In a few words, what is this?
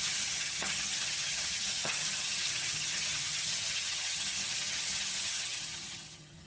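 frying food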